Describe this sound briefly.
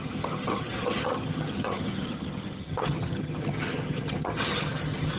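Small pieces of meat sizzling in a sac pan on a portable stove, with scattered clinks and scrapes of a utensil stirring them.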